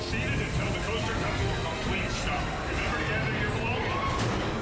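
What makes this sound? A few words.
roller coaster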